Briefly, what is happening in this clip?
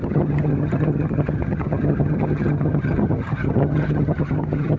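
Steady wind rumble on the microphone over a vehicle's engine running evenly, recorded from the moving vehicle.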